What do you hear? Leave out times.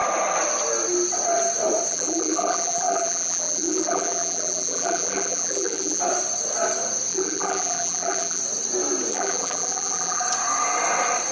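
Steady, unbroken high-pitched drone of tropical forest insects. Irregular short, lower-pitched calls or voices sound under it throughout.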